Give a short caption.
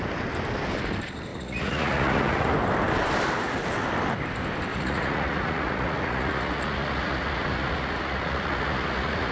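Bixler RC plane in flight, heard from its onboard camera: a steady, loud rush of airflow over the microphone mixed with the electric motor and propeller running.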